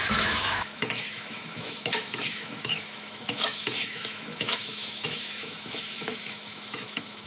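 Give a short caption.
Beef, onion and potato cubes stir-frying in curry paste in a wok: a steady sizzle with a metal spatula scraping and knocking against the pan.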